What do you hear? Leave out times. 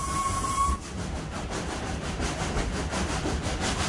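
Steam train running on the rails behind a 1927 SACM 0-4-0 tank locomotive, a continuous rumble and rattle.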